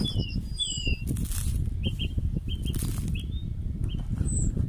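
Wind buffeting the microphone as a continuous, uneven low rumble, with small birds chirping in short high notes in the background.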